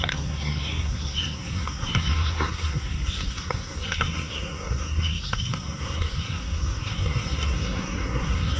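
Outdoor ambience with an insect buzzing steadily, faint high chirps and a few small clicks over a low rumble of noise.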